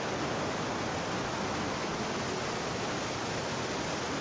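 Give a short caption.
A fast river tumbling over rocks below a tall waterfall: a steady, even rush of water that does not change in level.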